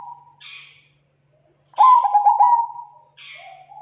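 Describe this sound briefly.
Zebra dove (perkutut) cooing.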